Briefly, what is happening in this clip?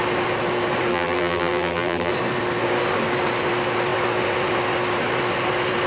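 Metal lathe running under a cut, the tool plunge-cutting and feeding back and forth to neck a 5/8-inch round bar down to 5/16-inch diameter. A steady machine hum with one constant tone runs under a rough, hissy cutting noise.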